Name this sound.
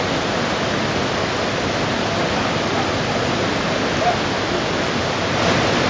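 ambient noise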